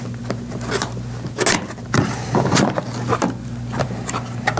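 Cardboard product box being handled and its top flap pulled open: irregular scrapes, rubs and short taps of cardboard, over a steady low hum.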